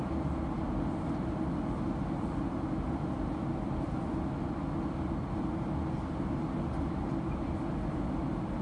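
Steady low roar of a Boeing 737-900's cabin noise, the engines and rushing air heard from a seat inside the cabin.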